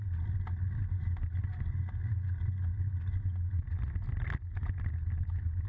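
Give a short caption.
Steady low rumble of road vibration and wind picked up by a GoPro HERO-960 mounted on a moving bicycle's frame.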